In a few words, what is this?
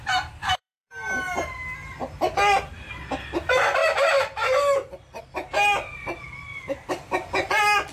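chicken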